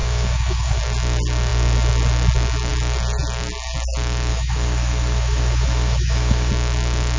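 Steady electrical hum with a constant high-pitched whine and a faint static hiss, unchanging throughout.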